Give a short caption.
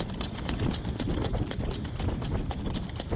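Horse trotting at a brisk pace on a dirt road, hooves clip-clopping in a steady, even rhythm, heard from the sulky behind it. Wind rumbles heavily on the microphone.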